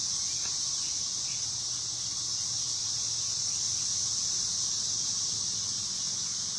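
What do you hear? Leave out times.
Steady insect chorus, an even high-pitched buzz, over a faint low rumble.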